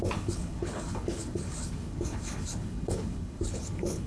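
Dry-erase marker writing on a whiteboard: a string of short, faint, irregular squeaks and taps as the word is drawn letter by letter.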